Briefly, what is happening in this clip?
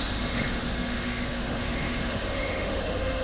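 Diesel engines of a Caterpillar excavator and dump trucks running steadily.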